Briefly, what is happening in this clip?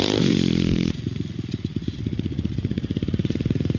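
SSR 125 pit bike's four-stroke single-cylinder engine revving up and down over and over as it is ridden.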